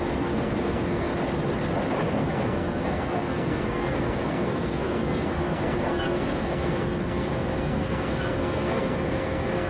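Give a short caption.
JR West 117 series electric train running at speed, heard from inside: steady rail and running noise with the hum of its resistance-controlled MT54 traction motors and gearing.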